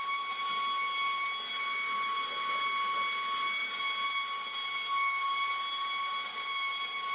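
Gas torch flame heating a bare car body panel for tinning, running with a steady hiss and a steady high whistle.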